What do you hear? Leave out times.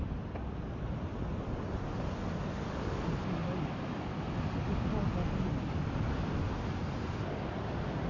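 Footsteps and rustling through dry ferns on a path, with scattered small clicks.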